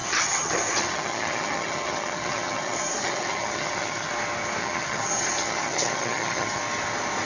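A steady mechanical hum from a household machine, with a couple of light clicks about half a second and half a second in.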